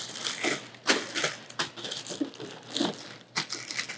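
Thin plastic crinkling and rustling in irregular bursts as it is handled, opened and pulled about.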